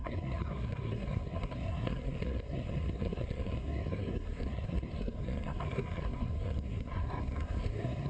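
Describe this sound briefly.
Wind rushing over a microphone mounted on a hang glider in flight: a loud, steady, low rumble of airflow.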